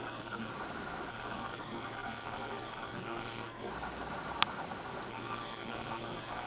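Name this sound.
cricket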